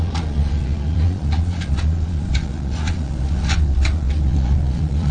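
Scriber point scratching and clicking on a galvanized steel sheet as it is traced around a steel disc template, in a dozen or so irregular sharp ticks, over a steady low hum.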